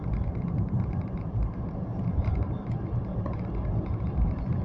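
Steady low rumble of a car on the move, heard from inside the car: road and engine noise.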